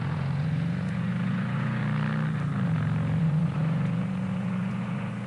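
An engine running at a steady speed: its pitch creeps up slightly, dips briefly about halfway, then holds steady.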